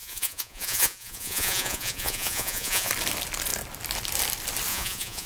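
Pink metallic plastic bubble mailer crinkling and crackling in the hands as it is handled and reached into, a dense run of small crackles.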